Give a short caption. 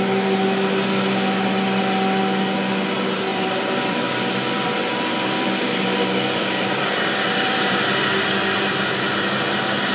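Steady hum of semiconductor-fab equipment and air handling: a rushing hiss with several steady tones beneath it.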